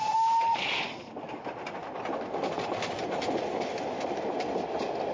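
Steam train whistle: one tone rising slightly and stopping about a second in, followed by a short hiss of steam. Then the train runs past on the track, its wheels clicking over the rail joints.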